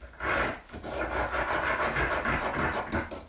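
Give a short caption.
Hacksaw cutting through a metal spindle: rasping back-and-forth strokes in runs.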